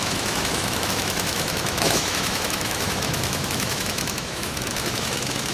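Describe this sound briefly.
Battle soundscape of continuous automatic rifle fire, with a few sharper, louder shots or blasts standing out.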